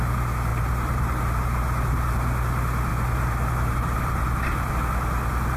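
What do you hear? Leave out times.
BDZ series 75 narrow-gauge diesel locomotive's engine running with a steady low hum.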